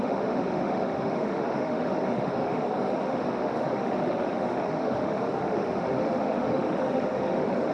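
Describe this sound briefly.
Electric commuter train standing at a station, heard from inside the car: the steady noise of its onboard equipment, such as ventilation and auxiliary machinery, with a faint steady whine.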